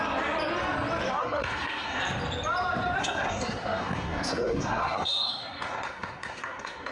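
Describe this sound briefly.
Basketball game in a large echoing sports hall: a basketball bouncing on the hardwood court, with players and spectators calling out and a few brief high squeaks.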